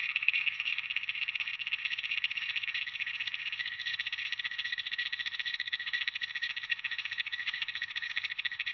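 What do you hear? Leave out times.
Bush quail calling.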